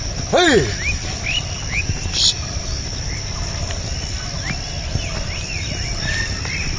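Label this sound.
calls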